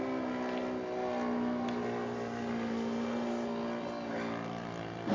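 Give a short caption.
Enya 120 glow engine of a Carl Goldberg Ultimate 10-300 RC biplane flying overhead: a steady drone whose pitch rises and falls slightly as the plane moves.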